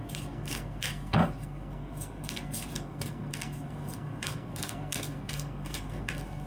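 Tarot cards being shuffled and handled by hand: irregular light clicks and snaps of the cards, with one louder knock about one and a half seconds in, over a faint steady low hum.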